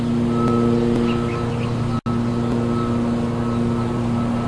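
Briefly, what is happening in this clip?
A steady low machine hum runs throughout.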